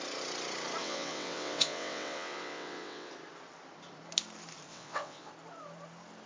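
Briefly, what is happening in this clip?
Red-handled scissors snipping curry leaf stems.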